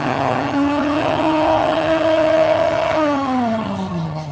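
Electric countertop blender motor running on a raw egg, its pitch stepping up a little over half a second in and holding steady, then falling away steadily over the last couple of seconds as the motor winds down.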